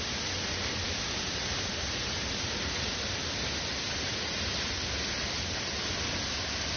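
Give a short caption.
Waterfall plunging down a rock cliff and splashing onto the rocks at its foot: a steady, even rush of falling water.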